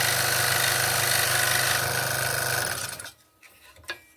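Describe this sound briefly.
Scroll saw running steadily with its blade cutting through a wooden blank, a constant motor hum with the blade's rapid chatter.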